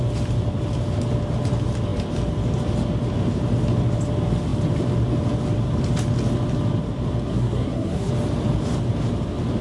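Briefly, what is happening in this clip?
Copenhagen S-tog electric commuter train running along the line, heard from inside the carriage.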